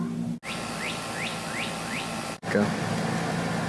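A bird calling: five short rising chirps, about three a second, set between two abrupt breaks in the sound.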